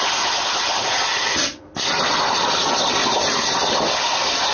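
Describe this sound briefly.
Plasma cutter torch on a Langmuir Crossfire CNC table cutting 18-gauge sheet metal at 70 inches per minute.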